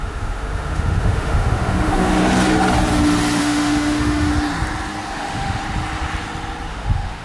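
A car driving past, its engine hum and tyre noise swelling to a peak about two and a half seconds in and then fading away.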